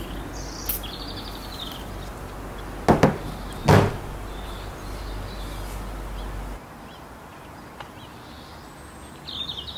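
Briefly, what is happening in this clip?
Handling of a glass perfume bottle on a table.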